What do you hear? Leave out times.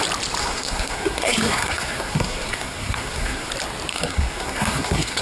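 Kayak paddle strokes on calm water.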